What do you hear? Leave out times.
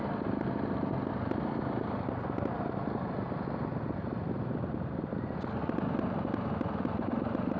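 Trial motorcycle engines running at low speed on a rough off-road descent.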